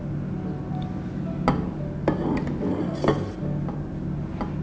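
Metal ladle knocking and scraping against a stainless-steel pot while thick apricot pudding is ladled out, with three sharp clinks about a second apart over a faint steady hum.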